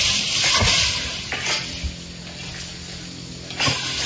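Leaves and undergrowth rustling and brushing close by, with a soft knock about half a second in. It falls nearly quiet for a couple of seconds before the rustling starts again near the end.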